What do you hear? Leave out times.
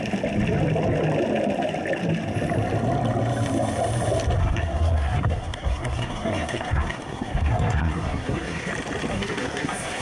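Scuba breathing heard underwater.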